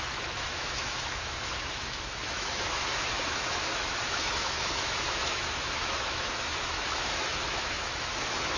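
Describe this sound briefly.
Small waves washing against the shore.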